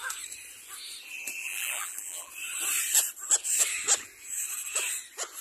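Little black cormorant chicks begging while the parent feeds them at the nest: a quick, uneven run of short, high calls over a steady hiss.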